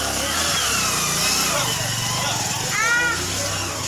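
An engine running steadily close by, a low rumble, with people's voices over it and a short call about three seconds in.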